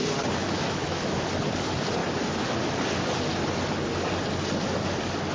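Steady wind buffeting the microphone and sea wash aboard a catamaran tour boat, with a faint low hum from the boat's diesel engines underneath.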